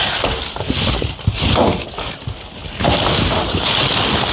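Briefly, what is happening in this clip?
Plastic bags and cardboard rustling and crinkling in irregular bursts as a hand rummages through rubbish in a metal dumpster.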